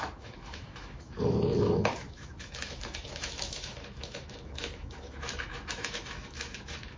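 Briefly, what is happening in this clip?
A puppy eating dry kibble from a plastic bowl: scattered small crunches and clicks of kibble against the bowl.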